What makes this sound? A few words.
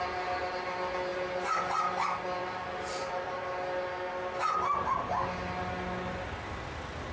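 siren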